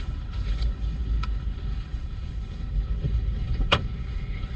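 Steady low rumble of a car heard from inside the cabin, with one sharp click about four seconds in.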